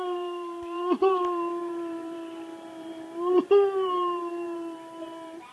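Mock crying in pain after a pretend injection: a voice wailing in three long, held moans. Each moan starts with a brief upward swoop and then stays at nearly one pitch.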